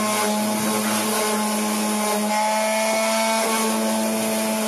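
Electric SKIL orbital sander running steadily against a wooden 2x4 piece: a constant motor hum with a few held tones over the hiss of the pad on the wood.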